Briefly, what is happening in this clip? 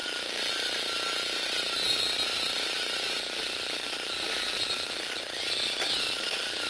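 Small electric motor in a Tamiya four-speed crank gearbox whirring with a warbling whine, and the Lego gears and legs ticking and clicking as the eight-legged walker turns in place.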